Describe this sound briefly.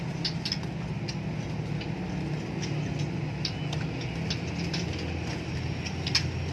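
Caged white-rumped shamas (murai batu) giving short chirping calls, with frequent sharp clicks and wing flutters from birds moving in their cages, over a steady low background hum.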